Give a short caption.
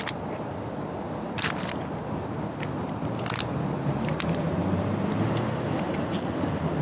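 Scattered sharp clicks and taps, about nine of them at irregular intervals, over faint room noise.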